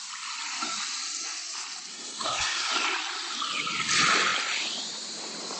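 Small waves washing up a sandy beach and running back. One wash swells to its loudest about four seconds in, then fades to a hiss.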